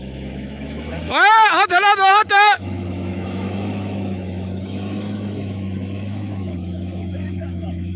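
Toyota Land Cruiser Prado 4x4 engine held at steady high revs as the vehicle strains up a slippery, muddy track, the climb it cannot make. About a second in, a man gives a loud, wavering shout lasting a second or so.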